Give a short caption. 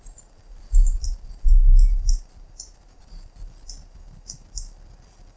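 Computer mouse clicks and scroll-wheel ticks: a scattering of short, sharp clicks.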